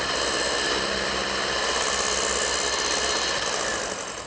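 Electric hand mixer running steadily, its beaters whisking egg-and-banana batter in a glass bowl; the motor sound fades away near the end.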